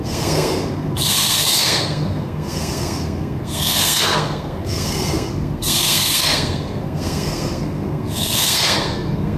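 A man's forceful, hissing exhalations during kettlebell reps, four sharp breaths about two and a half seconds apart, over a steady low hum.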